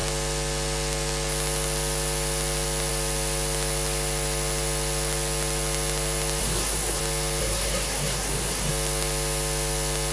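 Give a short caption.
Steady electrical mains hum on the meeting room's microphone feed, with no other sound.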